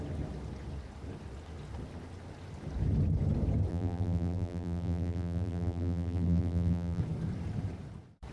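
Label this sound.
rumble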